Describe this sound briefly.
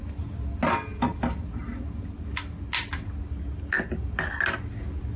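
Plastic hose quick-connect fittings and spray nozzle clicking and knocking as they are handled and fitted together over a stainless steel sink: about ten sharp, separate clicks.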